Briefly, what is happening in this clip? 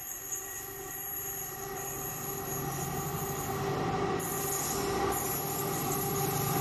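Colas Rail Class 70 diesel locomotive approaching and passing at the head of a train of tank wagons. A low engine rumble grows steadily louder, with a steady whine over it.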